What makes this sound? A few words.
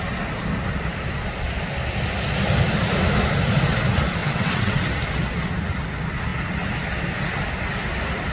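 sea waves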